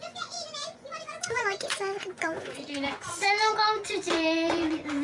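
A girl's voice singing without clear words, the pitch sliding and then holding one long note about four and a half seconds in. A sharp click sounds about one and a half seconds in.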